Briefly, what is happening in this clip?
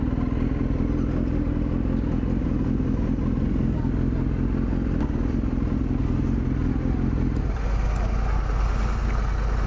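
Kawasaki Z900's inline-four engine idling steadily.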